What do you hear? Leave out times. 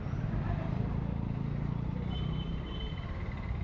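Busy market-street traffic: the engines of passing auto-rickshaws, scooters and cars running, with people's voices in the background.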